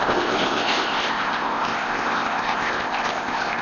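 Sitcom studio audience laughing and applauding, a steady dense crowd sound.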